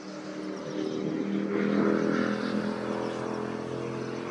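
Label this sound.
aircraft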